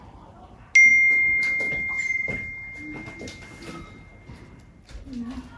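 A single bell-like ding about a second in: one clear high tone that rings and slowly fades over about three seconds, over faint clicking and handling noise.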